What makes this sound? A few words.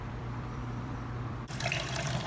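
water dispenser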